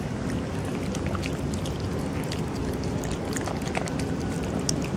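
Cats eating wet food close up: a run of small, irregular wet clicks and smacks from chewing and lapping, over a steady low rumble.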